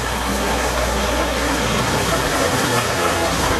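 Zeppelin NT airship's piston engines and propellers running steadily, heard inside the passenger gondola as a loud, even drone with a deep hum.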